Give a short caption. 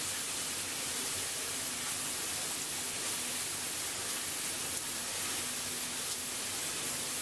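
Aerosol spray-paint can hissing as it is sprayed onto a motorcycle front fender, over a steady rushing background noise.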